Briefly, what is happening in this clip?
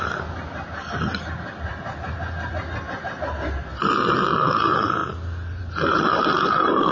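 A man making loud, rhythmic snoring sounds while awake with his mouth open: imitation snores.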